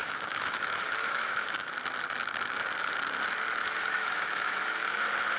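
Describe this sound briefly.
A 360 winged sprint car's V8 engine at racing speed, heard from the car itself.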